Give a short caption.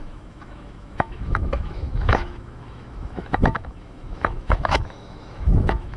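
Close handling noise: about a dozen irregular clicks and knocks, with a few duller thumps, as a toy sword is gripped and moved right at the camera.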